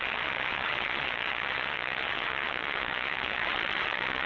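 Loud, even rushing noise with no tone, rhythm or separate claps standing out, steady throughout.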